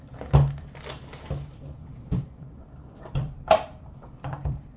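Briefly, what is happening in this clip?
Plastic shrink wrap crinkling and tearing as it is stripped off a sealed trading-card box, with the box handled and opened.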